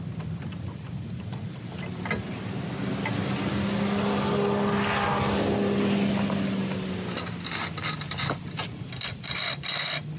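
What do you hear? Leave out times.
Metal clinking and tapping from hand work on steel scaffold pipes, screw-jack base plates and a hydraulic floor jack, over a low steady hum.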